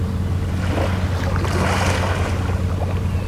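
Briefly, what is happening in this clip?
Steady low hum of a boat's Suzuki 200 outboard motor idling, with a faint steady tone above it. A few brief hissy swells of wind or water noise come and go over it.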